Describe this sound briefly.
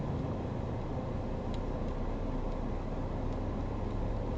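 In-cab sound of a Ford Ranger Raptor pickup driving slowly on a dirt road: the engine runs with a steady low hum under continuous tyre and road rumble.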